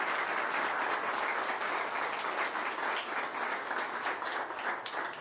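Audience applauding steadily, the clapping thinning out near the end.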